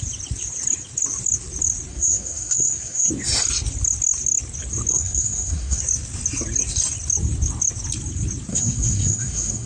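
Insects chirping in a steady high-pitched trill that pulses about three times a second, over a low rumble, with a brief noise about three and a half seconds in.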